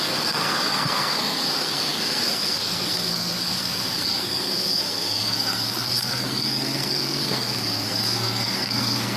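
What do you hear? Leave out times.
Crickets chirping faintly in a steady, evenly pulsed high trill.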